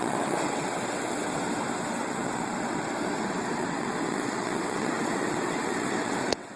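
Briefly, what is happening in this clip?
Heavy surf from hurricane storm-surge waves breaking and washing up a sandy beach, a steady rushing wash of water that swells and eases.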